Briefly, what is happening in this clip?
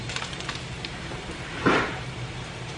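Kitchen handling sounds: scattered light clicks and clatter of cookware.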